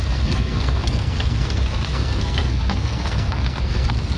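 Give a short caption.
Wind buffeting the microphone.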